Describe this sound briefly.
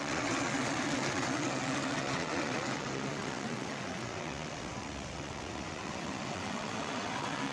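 Tour coach's diesel engine pulling up a steep hill as it passes close by, a steady engine note over tyre and road noise, with a following minibus.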